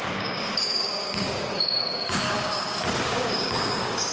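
Basketball bouncing on a gym floor in irregular thuds, with sneakers squeaking on the court during play.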